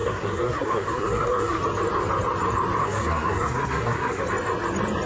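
Model electric train locomotive running along its miniature track beside the table as it delivers food: a steady whine with fast, fine clicking from the wheels on the rails.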